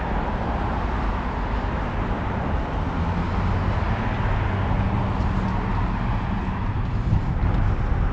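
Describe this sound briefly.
Road traffic.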